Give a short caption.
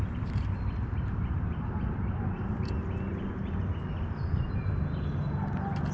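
Outdoor background of small birds chirping over a steady hiss.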